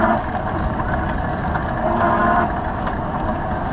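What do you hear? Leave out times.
Electric bicycle riding along a paved road: steady wind and tyre noise at the handlebar, with a mid-pitched whine that swells and fades several times.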